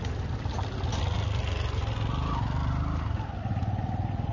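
Vehicle engine idling: a steady low rumble, with faint background voices.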